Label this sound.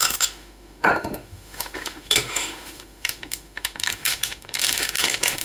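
spoon and bowl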